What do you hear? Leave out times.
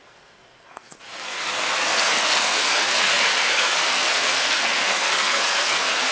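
Rushing creek water tumbling over rocks in a small cascade.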